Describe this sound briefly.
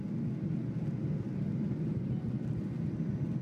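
Airliner's jet engines at takeoff thrust heard from inside the passenger cabin through the takeoff roll and climb-out: a loud, steady, deep noise with faint high engine tones above it.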